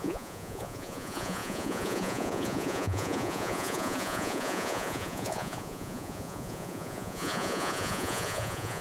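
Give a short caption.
Gentle waves lapping against a rocky shore.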